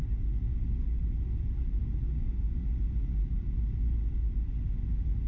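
Steady low rumble inside the cabin of a Boeing 737-400 taxiing after landing, its CFM56 engines running at idle while the airliner rolls along the taxiway.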